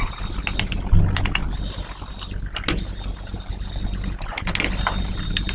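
Small electric precision screwdriver running in several short bursts, a high whine each time, as it backs out the laptop's bottom-cover screws. Sharp clicks of the bit and screws come between the bursts.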